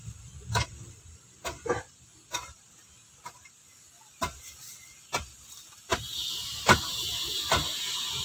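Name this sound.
digging stick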